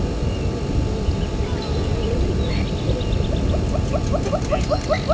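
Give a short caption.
An animal calling.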